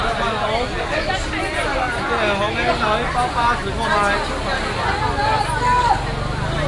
Traditional market, vendors peddling, traffic sound